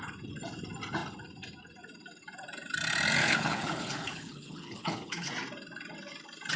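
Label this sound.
tractor engine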